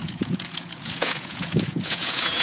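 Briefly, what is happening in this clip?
Clear plastic bag crinkling and rustling as it is handled and pulled off: a continuous run of sharp crackles.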